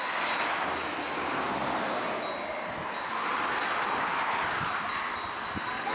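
Bells on a flock of grazing sheep tinkling faintly and irregularly, under a rushing noise that swells about half a second in and again around three and a half seconds in.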